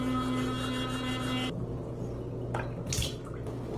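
Electric sonic toothbrush buzzing with a steady hum while brushing teeth, cutting off abruptly a little under two seconds in. A couple of short noises follow about a second later.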